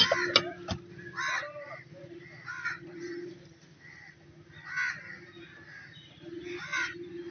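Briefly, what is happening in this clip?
Butcher's cleaver chopping through a buffalo head on a wooden block.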